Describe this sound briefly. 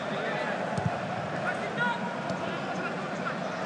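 Pitch-side sound of a football match in an empty stadium: faint, distant shouts of players over a steady background noise, with a couple of short thuds of the ball being kicked.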